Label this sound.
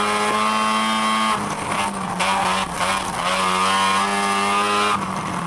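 car engine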